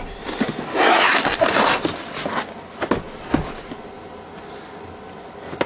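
Cardboard box being lifted, turned and set down on a workbench, with scraping rustles and a few sharp knocks, as a knife is brought to it to cut it open.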